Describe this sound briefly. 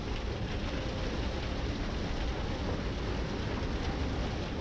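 Cab of an intercity coach driving through heavy rain: a steady low rumble of engine and tyres on the wet highway under a constant hiss of rain and spray.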